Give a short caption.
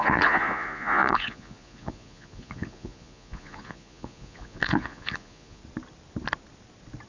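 Muffled knocks and scrapes from catfish nudging and bumping an underwater camera housing.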